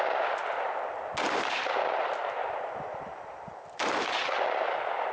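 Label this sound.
rifle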